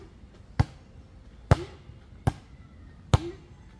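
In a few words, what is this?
basketball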